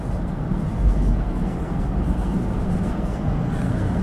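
Marker pen writing on a whiteboard, faint.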